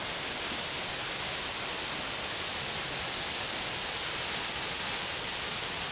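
Steady rushing of fast-flowing river water: an even hiss with no breaks.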